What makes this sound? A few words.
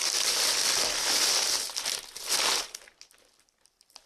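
plastic bag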